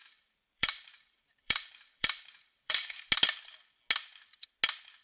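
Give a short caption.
Rifle gunfire: a few single shots.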